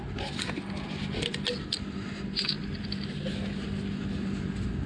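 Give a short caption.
Gear oil being poured from a plastic quart bottle into a motorcycle's primary chaincase: light scrapes and rubbing of the bottle against the fill opening.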